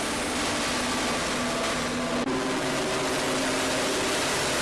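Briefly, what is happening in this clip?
Heavily distorted, clipping audio from many stacked, overlapping copies of the same clip.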